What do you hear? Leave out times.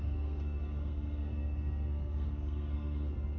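Steady cabin noise of an Airbus A320 climbing out after takeoff: a strong, even low drone with steady engine tones layered over it, heard from a window seat.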